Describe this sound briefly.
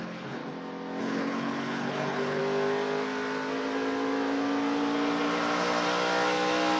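NASCAR Truck Series race truck's V8 engine at racing speed, heard onboard.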